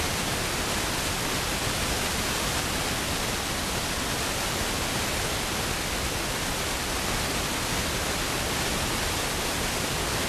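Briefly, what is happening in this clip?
Steady, even hiss with nothing else on it: recording noise such as tape hiss.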